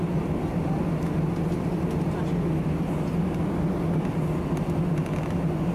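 Steady cabin drone of an Airbus A319 taxiing: engines at low power and the air-conditioning hum, with a constant low hum under an even rush of noise.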